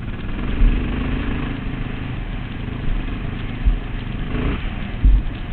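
Yamaha Raptor 660 quad's single-cylinder engine running as it is ridden along a dirt trail, with a few low thumps at about a half, three and a half and four and a half seconds in.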